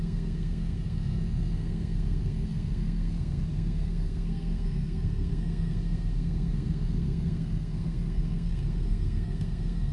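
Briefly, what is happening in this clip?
Steady low drone of a ship's running machinery.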